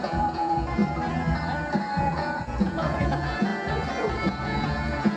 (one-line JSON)
{"title": "Unnamed Road, Pekan, Pahang, Maleisië - kareoke a gogo", "date": "2006-01-12 15:14:00", "description": "all day long this small shop/canteen and surroundings are terrorized by local talent.", "latitude": "3.43", "longitude": "102.92", "altitude": "64", "timezone": "Asia/Kuala_Lumpur"}